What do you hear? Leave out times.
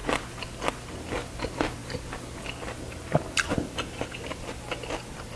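Eating sounds.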